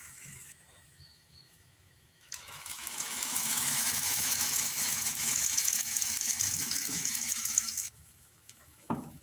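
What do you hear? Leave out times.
Dough frying in shallow oil in a pan: a steady high hiss of sizzling.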